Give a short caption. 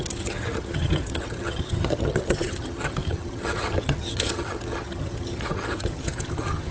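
Silicone spatula pressing and scraping softened butter against a stainless steel bowl, heard as faint, irregular soft scrapes and taps.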